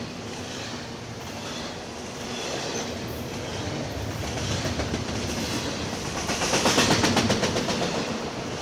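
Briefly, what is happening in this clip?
CSX double-stack intermodal freight train of loaded container well cars rolling past close by.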